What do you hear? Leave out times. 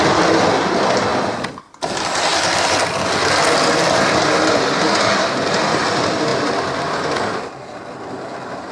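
H0-scale model trains running on a layout.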